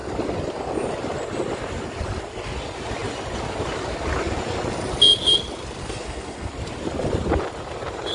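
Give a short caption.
Motorcycle riding noise in city traffic: wind buffeting the microphone over engine and road rumble.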